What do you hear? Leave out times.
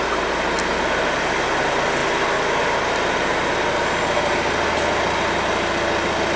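Renault Espace's diesel engine idling steadily, heard from outside the car in an enclosed garage.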